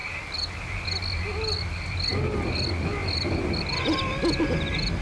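Night-time insect and animal ambience: crickets chirping in an even repeating pulse over a steady insect drone and a low rumble, with low hooting calls coming in about one and a half seconds in and growing busier near the end.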